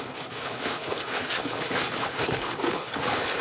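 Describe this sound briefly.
Cardboard shipping box being opened by hand: flaps pulled open and folded back, with rustling and scraping of cardboard and a few sharp knocks.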